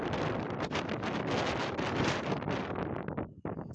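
Wind buffeting the microphone in strong, uneven gusts, dropping away briefly just before the end.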